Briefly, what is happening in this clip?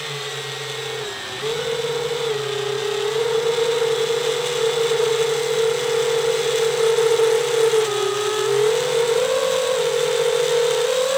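FPV freestyle quadcopter's brushless motors and propellers whining, picked up by the onboard camera.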